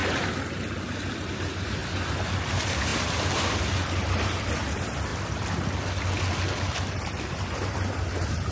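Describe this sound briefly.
A few light knocks as a wooden table board is handled.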